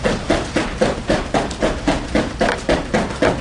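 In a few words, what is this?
footsteps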